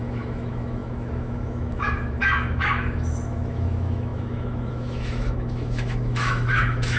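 Short harsh animal calls from outdoors, coming in three brief series about a third of half a second in, around the middle and near the end, over a steady low hum.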